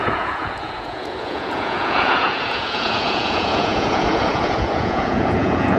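Red Arrows' nine BAE Hawk T1 jets flying past in formation: a steady rushing jet noise that grows louder about one and a half seconds in and then holds.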